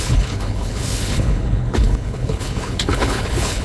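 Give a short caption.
Home-made pull-out bed platform in a camper van being slid and handled.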